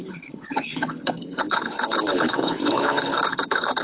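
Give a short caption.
A spare wheel's hold-down wing nut being unscrewed by hand on its threaded bolt, giving a fast run of metallic clicks and rattles.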